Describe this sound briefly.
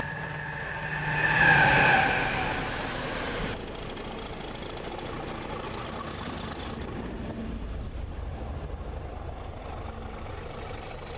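English Electric eight-cylinder diesel engines of HNRail Class 20 locomotives working hard as the train pulls past.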